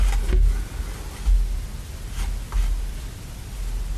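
Paper card and thread being handled during hand-stitching: a few faint soft taps and rustles as the needle and thread pass through the pierced card, the sharpest about half a second in, over low bumps.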